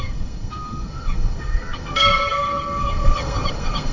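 Birds calling repeatedly in short rising-and-falling honks over a low rumble. About halfway through, a steady held tone sets in under the calls.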